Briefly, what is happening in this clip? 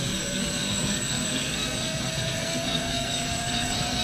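Bell helicopter's turbine engine starting up.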